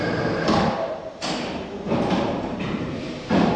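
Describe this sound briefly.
Electric overhead crane motor running with a steady whine. It stops and restarts several times, rising in pitch each time it starts, and sharp metallic clanks of steel plate come in the pauses.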